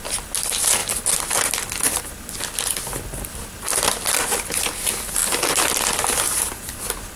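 A small postal parcel being cut and pulled open by hand: its packaging crinkling and tearing in irregular quick crackles, busiest in two spells.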